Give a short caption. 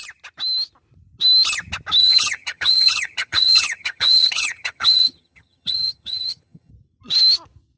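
Gray francolin calling.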